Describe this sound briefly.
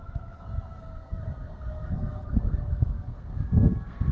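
A siren wailing in a fast, repeating warble whose overall pitch sinks slowly.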